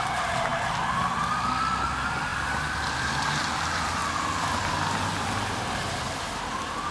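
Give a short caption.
Fire tanker truck's siren on a slow wail.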